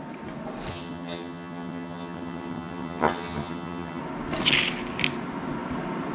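Scattered small clicks and clatter from a small FPV quadcopter frame and parts being handled on a workbench, with a brief cluster of crackly ticks about four and a half seconds in.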